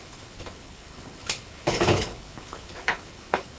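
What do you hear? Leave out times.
Kitchen handling sounds as a toasted grilled cheese sandwich is moved about on a chopping board and plate. Scattered light knocks, taps and scrapes.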